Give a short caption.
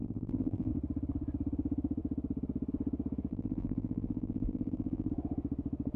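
Single-cylinder dirt bike engine running steadily at low speed on a rough trail.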